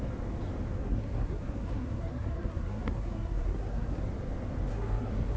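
Steady low background rumble with a faint hum, broken by one sharp click about two and a half seconds in.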